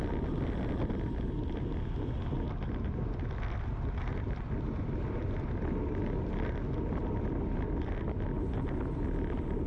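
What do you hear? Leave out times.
Steady wind rush over the microphone of a camera riding on a racing bicycle: a loud, continuous low rumble with a faint steady high whine running through it.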